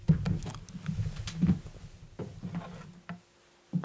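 Handling noise: a run of small knocks, clicks and rustles over about three seconds, then a short lull and one more knock near the end, as audio equipment and its cables are unplugged and moved.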